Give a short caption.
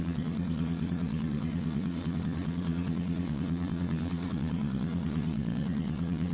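Yamaha FZ-series motorcycle's single-cylinder engine idling steadily through an aftermarket slip-on exhaust with its silencer insert removed.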